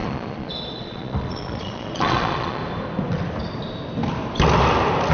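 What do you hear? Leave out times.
Handball rally.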